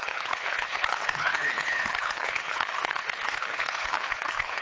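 Audience applauding, a dense patter of many hands clapping, with one high call from the crowd rising then falling about one and a half seconds in.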